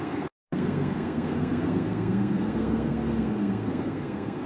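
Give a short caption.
A route bus's diesel engine heard from inside the cabin, over steady road noise.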